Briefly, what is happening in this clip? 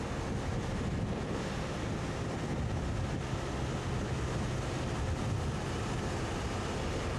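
Diesel paving machinery running steadily: the engine and working noise of an asphalt paver laying hot asphalt.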